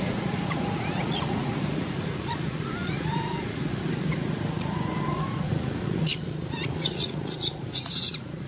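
A young long-tailed macaque screaming: a short shrill squeal about six seconds in, then three more sweeping squeals in quick succession near the end, over a steady low hum and a few faint bird chirps.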